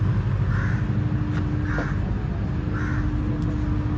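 Crow cawing three times, about once a second, over a steady low hum of outdoor background noise.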